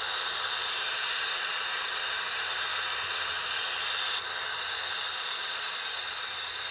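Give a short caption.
Gas-turbine sound of a Union Pacific GTEL 8500 HP 'Big Blow' turbine, played by an ESU LokSound 5 decoder through the small speaker of an N scale model B unit.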